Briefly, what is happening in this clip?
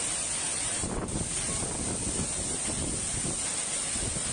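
Loud, steady rush of a tall waterfall plunging into a pool close by, thick with spray.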